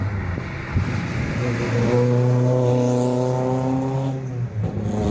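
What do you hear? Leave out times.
Rally car engines running hard at high revs as cars pass one after another.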